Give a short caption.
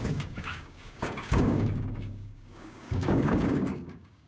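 Aluminum canoe hull clunking and thumping as it is tipped and lowered off the carrier's shoulders.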